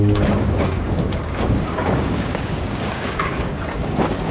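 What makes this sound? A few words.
ship horn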